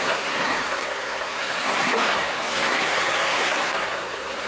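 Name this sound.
waves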